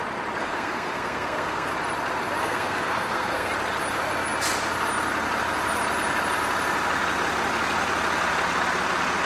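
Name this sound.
truck engine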